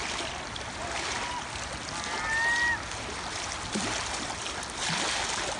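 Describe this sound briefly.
Small waves lapping faintly against a rocky shore.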